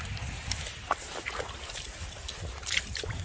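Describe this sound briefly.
Wind rumbling on the microphone over wet tidal mudflat.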